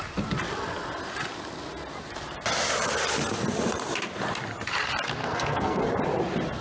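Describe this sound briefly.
Skateboard wheels rolling over concrete, with several sharp clacks of the board hitting the ground.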